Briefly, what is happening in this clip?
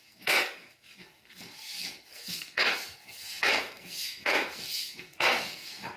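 Repeated sharp blows of a hand tool on the transformer coil of an old welding machine as it is broken apart for its copper windings.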